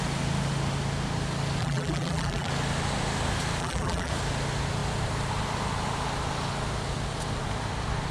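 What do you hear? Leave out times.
Road traffic noise with a steady low hum.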